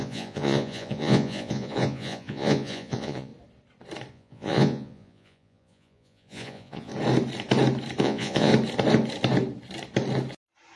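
Electric food chopper running in two bursts of about four seconds each: a motor hum under dense rattling and knocking as the spinning blades hit pieces in the glass bowl. There are a couple of short knocks between the bursts.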